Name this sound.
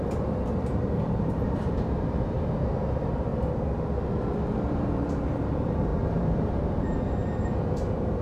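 rumble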